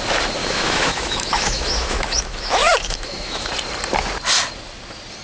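Nylon tent floor and bedding rustling and swishing as a sleeping bag and blanket are spread and smoothed out by hand, with a sharp, loud rustle about four and a half seconds in. A few short chirps sound faintly around the middle.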